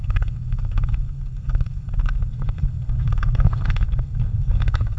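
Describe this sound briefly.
Vehicle driving slowly over a rough dirt road, heard from inside the cabin: a steady low rumble of engine and tyres with frequent short rattles and knocks as it rides over the uneven surface.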